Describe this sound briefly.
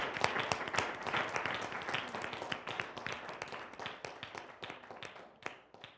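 Audience applauding.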